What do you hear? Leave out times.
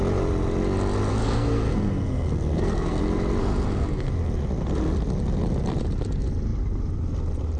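Single-cylinder off-road motorcycle engine heard from on the bike, revving up and falling back again and again as it is ridden over a rough dirt trail.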